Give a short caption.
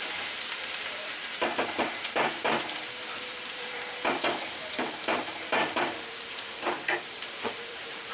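Chopped garlic sizzling in hot oil in a nonstick frying pan.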